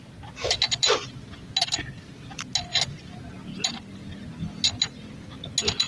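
Light metal clicks and clinks at irregular intervals, often in pairs, from engine parts and hand tools being handled while pistons and connecting rods are fitted to an engine block.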